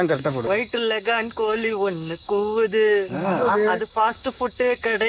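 A person singing a tune, with held, wavering notes, over a loud, steady, high-pitched insect drone.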